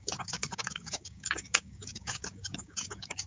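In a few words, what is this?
plastic packaging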